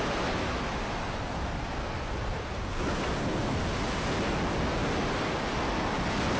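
Ship's anchor chain running out, a loud, steady rushing noise.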